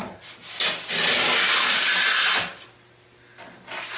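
A couple of wooden knocks, then one long hand-plane stroke of about a second and a half, a metal bench plane shaving along a walnut panel; fainter rubbing and knocks near the end.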